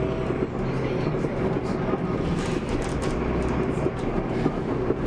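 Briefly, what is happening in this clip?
Interior of a Transbus Trident double-decker bus under way, with steady engine and road noise and a drivetrain whine. The whine rises in pitch.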